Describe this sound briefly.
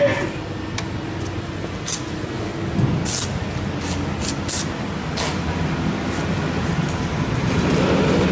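Scattered light clicks and knocks over a low shop hum.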